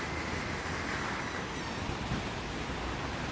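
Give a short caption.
Steady rushing roar of a river in full flood, a fast, churning torrent of muddy water running bank-full.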